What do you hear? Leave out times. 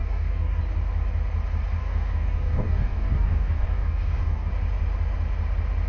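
Diesel-electric shunting locomotive's engine running as it moves slowly through the yard, a steady low rumble.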